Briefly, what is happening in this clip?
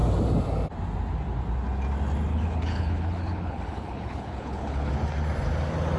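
Heavy diesel trucks driving past one after another.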